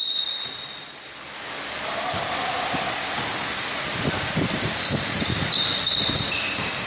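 Sneakers squeaking on a hardwood basketball court, with low thuds of a bouncing ball and running feet. A loud squeak comes right at the start, then a quieter stretch around a second in, then more short squeaks and thuds.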